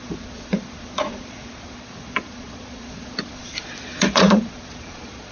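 Scissors snipping loose threads at a sewing machine: a few small, irregularly spaced clicks, then a louder knock and clatter about four seconds in. A faint steady hum runs under the first part and stops about three and a half seconds in.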